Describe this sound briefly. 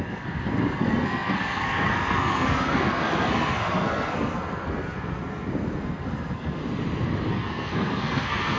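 Highway traffic passing alongside: vehicles go by one after another in rising and falling swells of tyre and engine noise, over a steady rumble of wind on the microphone.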